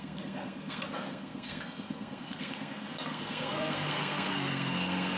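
Spoon and fork clinking against a plate several times while eating, over a steady hum of road traffic that swells as a vehicle passes about four and a half seconds in.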